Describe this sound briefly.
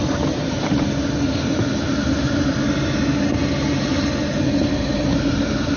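Handheld electric vacuum cleaner running steadily with a constant hum, its nozzle working in a car's cabin air filter housing to suck out leaves.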